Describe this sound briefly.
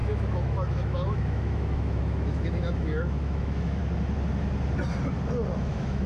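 Steady low drone of a sportfishing boat's diesel machinery running, heard on deck, with indistinct voices over it.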